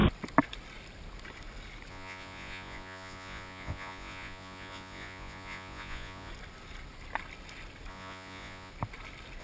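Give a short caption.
Kayak being paddled on calm water: quiet splashing and dripping from the paddle blades.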